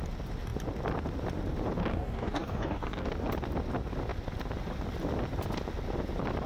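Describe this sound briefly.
Wind buffeting the microphone over a steady low rumble of a vehicle driving along a dirt road, with faint scattered ticks.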